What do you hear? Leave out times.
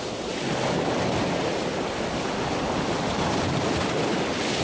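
Wind blowing across the microphone over a choppy sea, with waves rushing and splashing against the boat.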